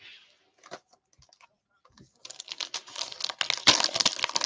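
Foil wrapper of a basketball trading-card pack being torn open by hand, a dense crinkling crackle that starts about two and a half seconds in and grows louder toward the end, after a few faint handling clicks.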